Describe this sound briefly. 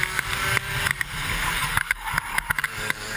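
125cc two-stroke kart engine at racing speed. Its pitch climbs steadily along the straights and drops sharply each time the kart brakes for a corner, several times over, under heavy wind buffeting on the helmet-mounted microphone.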